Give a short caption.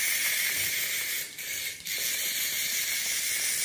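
Battery-operated remote-control ladybug toy running on a tile floor: its small motor and geared walking legs make a steady, high, hissing whir that dips briefly several times.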